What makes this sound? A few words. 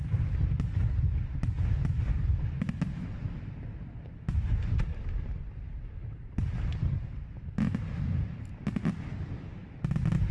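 fireworks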